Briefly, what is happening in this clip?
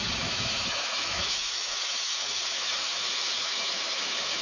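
Small 0-4-0T tank steam locomotive blowing off steam: a loud, steady hiss that holds at one level throughout.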